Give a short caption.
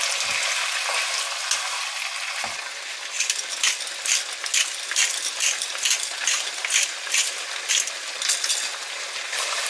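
Tomato and sardine sauce sizzling and bubbling in a non-stick wok, stirred now and then with a wooden spatula.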